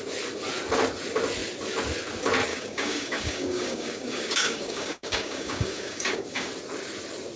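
Handheld whiteboard eraser wiping across a whiteboard in repeated rubbing strokes, with a few sharper, louder strokes.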